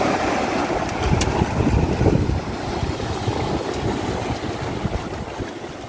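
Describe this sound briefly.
Sea surf breaking and washing through concrete breakwater blocks, with wind on the microphone. The rushing swells louder.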